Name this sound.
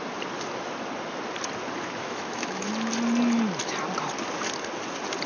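cow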